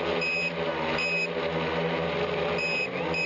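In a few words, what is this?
quadcopter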